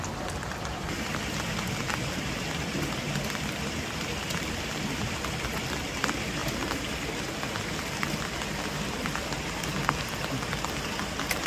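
Rain falling: a steady patter with scattered sharp drop ticks. It grows fuller about half a second in and eases off at the very end.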